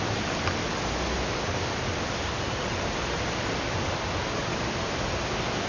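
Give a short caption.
Steady rushing noise of fast-moving floodwater on the swollen Delaware River.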